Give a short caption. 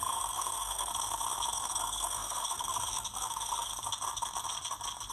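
Bosch Tassimo Vivy T12 capsule machine brewing a Costa Americano: coffee streaming from the spout into a glass mug while the machine runs.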